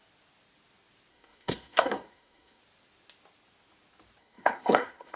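Two short bursts of light knocking and clatter, about three seconds apart, each made of a couple of quick strikes: small metal tools being handled on a workbench while wires are tinned with a soldering iron.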